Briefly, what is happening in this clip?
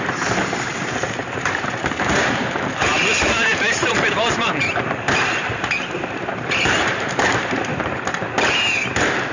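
Dense, unbroken crackle and banging of many New Year's Eve fireworks and firecrackers going off at once, with rockets bursting.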